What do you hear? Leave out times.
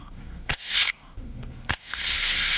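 Close-miked shutters of 1950s Asahi Pentax S and K SLRs: a series of sharp clicks as the mirror and shutter fire.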